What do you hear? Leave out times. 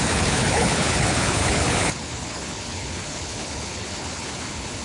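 Steady rush of a waterfall running heavy with water, an even noise across all pitches.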